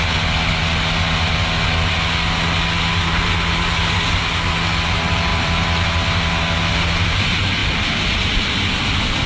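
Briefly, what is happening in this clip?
150 cc motorcycle engine running hard at a steady high speed, heard from the rider's position with wind rushing over the microphone.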